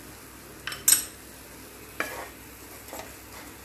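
Wooden spatula stirring thick semolina halwa in a non-stick pan, scraping the pan bottom in three short strokes, the loudest about a second in.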